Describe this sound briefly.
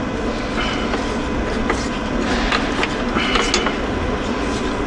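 Scattered metallic clicks and clinks of hand tools working on the tight mounting bolts of a bus engine's air compressor, over a steady background noise.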